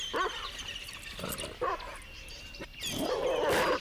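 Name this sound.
dog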